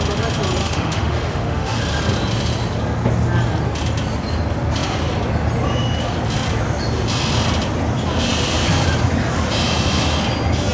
Phra Borom Maha Ratchawang, Phra Nakhon, Bangkok, Thailand - drone log 09/03/2013 b
Than Thien Pier
(zoom h2, build in mic)
9 March 2013, ~16:00